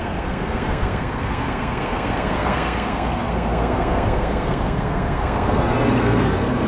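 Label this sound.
traffic noise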